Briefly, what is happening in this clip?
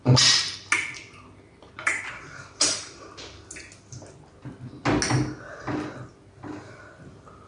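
Close-up wet eating sounds of people eating okra soup and starch by hand: short squelches and sucking sounds in separate bursts.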